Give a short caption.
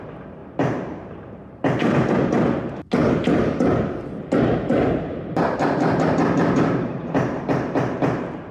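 Semi-automatic rifle gunfire.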